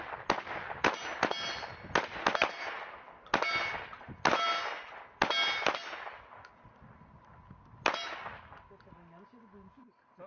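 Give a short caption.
Gunfire from several shooters at once with handguns and rifles.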